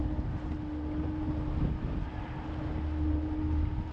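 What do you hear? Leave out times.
Honda outboard motor running at a steady speed, pushing the boat along with one even hum over a low rumble. Water rushing past the hull and wind buffeting the microphone fill out the noise.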